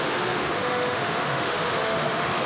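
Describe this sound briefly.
Off-road Nissan Patrol's engine held at high revs under load as it drives up a muddy bank: a steady, loud drone with a slightly wavering tone over a wash of noise.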